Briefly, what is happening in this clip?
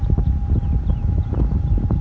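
Golf cart driving across a fairway, a steady low rumble of the running cart and wheels with wind buffeting the microphone.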